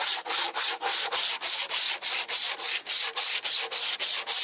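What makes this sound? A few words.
sandpaper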